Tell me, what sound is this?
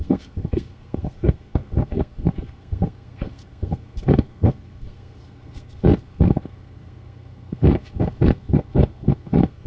Sound effects > Other
floor creak 3
Some floor creaks to practice my recording and editing skills on. Recorded on a Shure MV6 microphone.
floor, floorboard